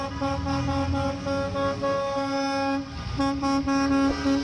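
Several school bus horns sounding long, overlapping blasts with short breaks as the buses pull away.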